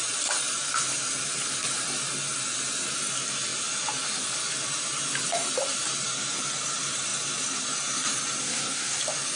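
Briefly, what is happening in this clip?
Tap water running steadily into a shallow plastic tub.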